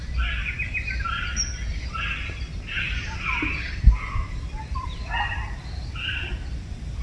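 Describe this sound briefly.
Several small birds chirping and calling in short phrases over a low background rumble.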